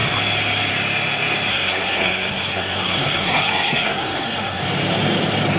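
Steady mechanical hum of a submersible's cabin systems, with the life support running, heard from inside the cabin as the sub dives. A higher hiss fades out about four seconds in.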